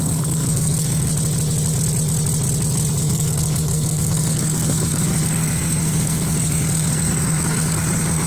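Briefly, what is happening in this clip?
Vintage Scorpion Lil Whip snowmobile's small two-stroke engine idling steadily.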